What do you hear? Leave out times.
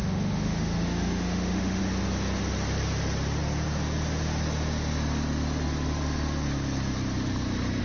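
Kawasaki Brute Force 750 ATV's V-twin engine running under way on a muddy track, its revs rising and falling as it is throttled.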